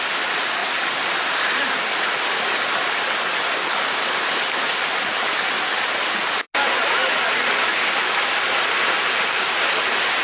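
Shallow river rushing over flat rock pools, a steady hiss of flowing water. The sound cuts out for a split second about six and a half seconds in and comes back a little louder.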